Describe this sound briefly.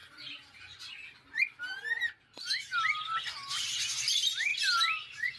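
Caged cockatiels calling.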